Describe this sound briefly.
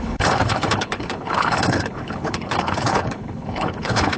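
A sailboat's engine runs steadily at low speed.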